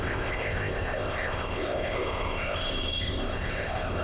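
A pause between speakers: a steady low electrical hum from the microphone and sound system, under faint background voices.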